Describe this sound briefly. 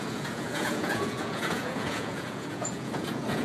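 Empty freight cars rolling slowly along the track, their wheels clicking and clattering over the rails.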